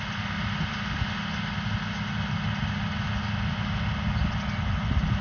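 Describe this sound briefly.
International Harvester tractor engine running steadily while it pulls a New Holland round baler through windrowed hay, a low hum with a rumbling low end.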